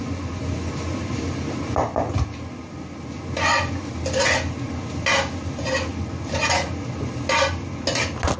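A utensil stirring meat filling in a stainless steel pot, scraping and knocking against the metal sides. After two sharp knocks about one and a half seconds in, the strokes settle into a steady rhythm of a little more than one a second, each ringing briefly.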